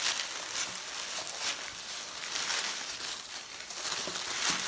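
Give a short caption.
Thin black packaging wrapping being crinkled and pulled open by hand.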